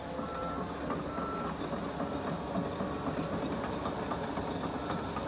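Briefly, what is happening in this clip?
John Deere 700K crawler dozer's diesel engine revving up and running as it reverses.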